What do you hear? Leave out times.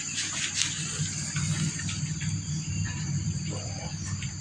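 Cats and kittens eating dry kibble: scattered crisp crunches and clicks of the pellets, with short bird chirps and a steady high-pitched hum in the background.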